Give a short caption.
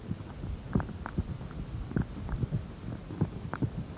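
Footsteps on concrete tarmac.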